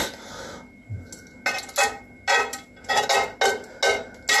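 A metal utensil scraping food out of a frying pan in a run of short, quick strokes, two or three a second, starting about one and a half seconds in, the pan ringing faintly with each stroke.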